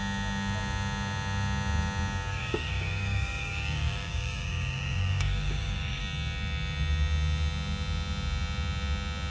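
Corded Wahl Detailer hair trimmer running with a steady electric buzz after its broken spring holder was repaired and its blades oiled. The noise is normal for the trimmer, about 60 dB on a sound meter. Two faint clicks come early on.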